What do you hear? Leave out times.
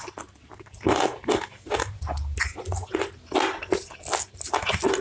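Close-miked chewing of a man eating chicken roast and rice by hand, with crunchy bites coming at irregular intervals, several louder than the rest.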